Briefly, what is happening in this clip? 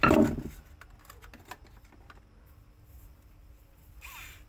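Handling noise from an electric screwdriver and its cardboard box tray.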